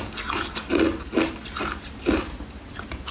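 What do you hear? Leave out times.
Close-miked biting and crunching of carbonated ice chunks, with sharp cracks one after another.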